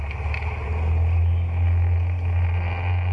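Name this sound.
boat motor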